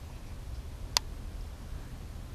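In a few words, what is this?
fishing reel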